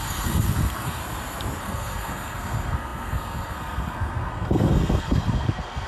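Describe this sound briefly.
West Midlands Railway Class 350 Desiro electric multiple unit pulling away: its traction equipment whines in several tones that rise steadily in pitch as it gathers speed.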